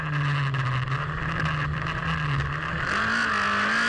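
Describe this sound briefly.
Onboard sound of a single-seater race car's engine driven hard through a slalom, its note rising and falling repeatedly with the throttle.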